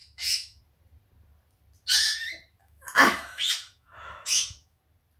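Budgerigar imitating human sneezes: a series of about six short, sharp sneeze sounds with brief silences between them.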